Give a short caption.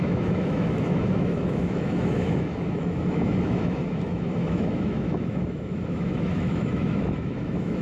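Steady, loud running noise of a locomotive-hauled passenger train's coaches, wheels rumbling on the rails, heard from an open window with air rushing past.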